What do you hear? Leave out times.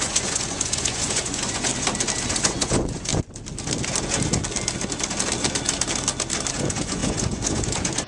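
Sea water rushing and splashing along a fishing boat's hull and stern, a dense, crackling noise with a low hum beneath.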